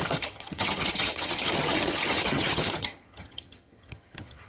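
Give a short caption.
Clear plastic packaging film crinkling as it is handled around a plastic vent cover, in bouts.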